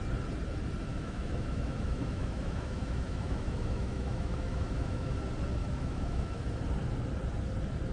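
Steady jet airliner noise: an even rushing roar with a constant high whine.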